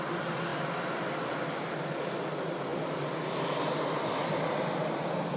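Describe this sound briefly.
Jet airliner engine noise: a steady rumble with a thin, constant high whine over it.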